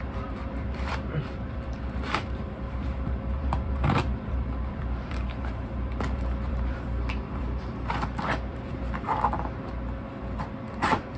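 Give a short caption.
Folding pocket knife cutting through packing tape and a cardboard record mailer, with scattered scrapes and several sharp snaps as the cardboard is slit and handled. A steady low hum runs underneath.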